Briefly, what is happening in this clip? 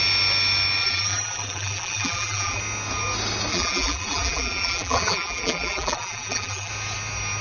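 Hydraulic pump and motors of a 1/14-scale RC excavator modelled on a CAT 336D whining steadily as the boom and bucket work. Scattered scrapes and clicks of the bucket in dirt and stones run through it.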